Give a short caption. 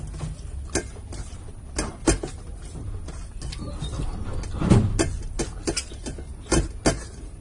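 Eating by hand: fingers mixing and scooping rice on a stainless steel plate.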